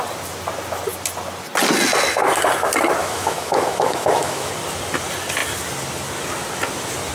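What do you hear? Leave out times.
Sharp wooden knocks and taps as bamboo tubes are fitted into holes in a log.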